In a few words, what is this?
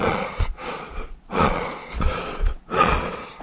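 breathing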